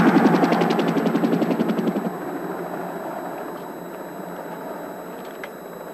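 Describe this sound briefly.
Two-bladed Huey-type military helicopter flying low overhead.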